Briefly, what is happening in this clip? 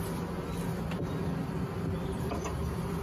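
Honeybee colony buzzing steadily in an open horizontal long hive, with a few short knocks from the wooden frames being handled.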